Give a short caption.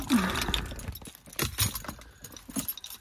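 Small clicks and rattles of objects being handled.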